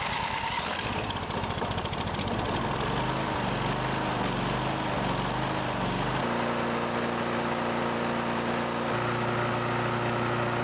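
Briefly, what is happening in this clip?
Push lawn mower's small single-cylinder engine running steadily with antifreeze being dripped into its carburetor.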